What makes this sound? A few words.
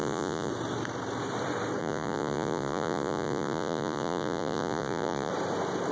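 jet ski engine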